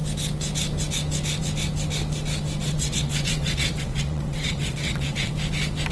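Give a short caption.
Knife scraping reed cane held on a reed-making easel, profiling (thinning) the cane for a tenor krummhorn reed.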